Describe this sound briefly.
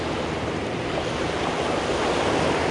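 Small waves breaking and washing up on a sandy beach: a steady rushing wash that swells a little and eases.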